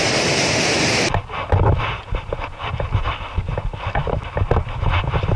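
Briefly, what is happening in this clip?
Lulugayan Falls, a wide cascading waterfall, rushing in a steady, even wash of water noise.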